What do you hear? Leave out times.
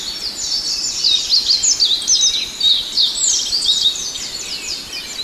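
Forest birds chirping in a dense chorus of many short, high, downward-sliding notes, coming in bouts with brief lulls between them.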